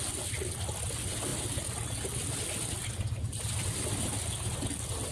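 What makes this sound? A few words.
water lapping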